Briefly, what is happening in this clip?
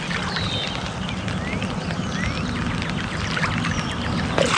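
Hooked bowfin thrashing at the water surface beside a kayak.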